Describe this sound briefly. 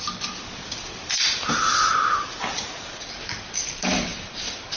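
A sheet of paper being pressed and smoothed by hand against a metal machine face and taped in place: a scatter of short crisp paper crinkles and clicks.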